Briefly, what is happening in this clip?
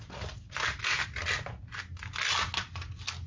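Hand rummaging through a box of craft embellishments.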